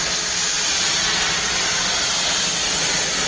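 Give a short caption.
Steam locomotive of the Furka cogwheel steam railway: a steady hiss of steam.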